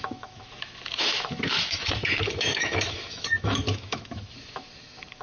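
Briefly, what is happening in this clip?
Metal parts of an old ceiling fan motor clinking and scraping as they are handled.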